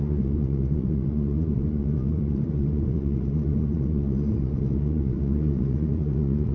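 Cabin noise of a Boeing 737-800 in flight: the steady, deep rumble of its CFM56-7B turbofan engines and the airflow, heard from a window seat behind the wing.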